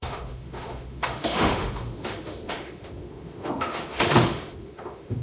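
A few soft knocks and clicks of things being handled, like a drawer or cupboard, over faint room tone; the loudest knock comes about four seconds in.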